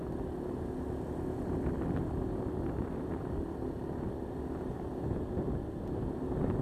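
Motor scooter engine running steadily while riding, with wind rushing over a helmet-mounted microphone. The wind noise grows louder near the end.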